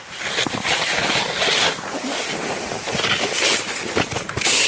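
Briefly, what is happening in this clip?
A sled sliding fast down a snowy slope: a steady rushing scrape over the snow with wind buffeting the microphone, broken by frequent bumps and knocks.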